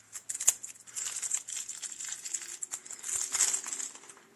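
Plastic shrink-wrap crinkling and rustling as it is pulled off a deck of game cards, with a sharp snap about a second in.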